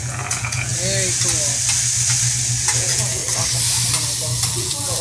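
Fried rice sizzling on a hot teppanyaki griddle while metal spatulas scrape and tap through it in quick clicks. The sizzle grows louder about a second in, over a steady low hum.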